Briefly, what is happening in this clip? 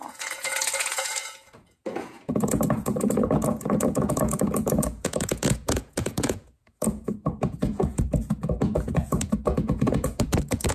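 Fast ASMR tapping and scratching with fingernails right on the microphone or camera, a rapid run of close clicky strokes.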